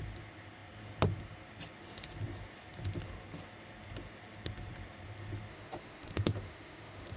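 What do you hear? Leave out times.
Plastic building bricks clicking as they are handled and pressed together during assembly.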